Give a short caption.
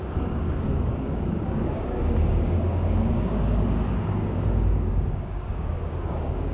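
Busy city-street ambience: a steady low rumble of road traffic, with a double-decker bus running alongside the pavement, and indistinct voices of passing pedestrians.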